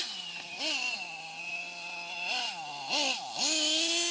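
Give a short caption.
HPI Savage XL 5.9 RC monster truck's small two-stroke nitro engine being driven hard, its pitch rising sharply on the throttle and dropping back again and again, with short steady idling stretches in between.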